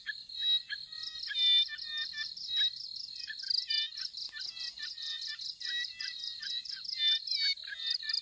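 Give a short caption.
Night-time chorus of calling insects: a steady high-pitched whine over fast pulsing trills, with many short chirps repeated throughout.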